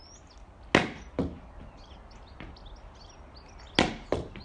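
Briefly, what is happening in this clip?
Wooden hurley striking a sliotar: a few sharp knocks with gaps between them.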